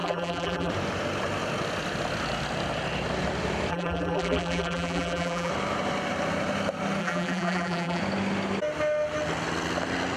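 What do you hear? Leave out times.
Old military vehicles, jeeps and a six-wheel army truck, driving slowly past one after another with their engines running.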